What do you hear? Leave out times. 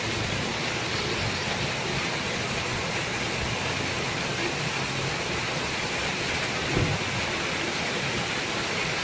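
Muddy floodwater pouring over a stone culvert wall in a steady rushing noise.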